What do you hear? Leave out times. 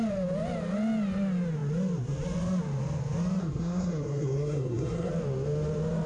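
Electric motors and propellers of an FPV quadcopter whining steadily, the pitch wavering up and down constantly with the throttle.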